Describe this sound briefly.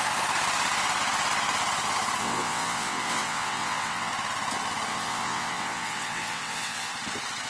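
Small petrol engine of a Rybak tracked motor tow unit running steadily under load as it hauls a sled through snow.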